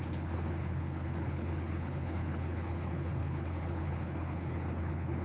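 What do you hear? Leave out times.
Steady cabin noise of a jet airliner in climb: a constant low drone with an even rush above it, unchanging throughout.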